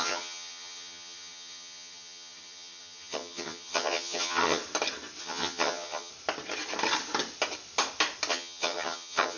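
Spinach and paneer sauce sizzling in an aluminium frying pan while a utensil stirs it, scraping the pan. The stirring stops briefly near the start, leaving only the hiss of the simmering sauce. It starts again about three seconds in with quick strokes, about two a second.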